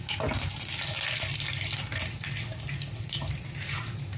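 Cumin seeds and whole spices sizzling and crackling in hot mustard oil in a kadhai as they are stirred with a wooden spatula, being tempered (bhuna). The crackle is busiest in the first half and dies down after.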